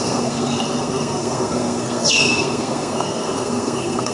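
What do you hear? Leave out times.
Outdoor ambience with a faint, steady insect hum and scattered faint high chirps.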